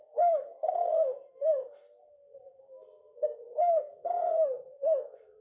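Female spotted dove (tekukur) cooing: two phrases of three or four short, arched coos each, the second phrase starting about three seconds in.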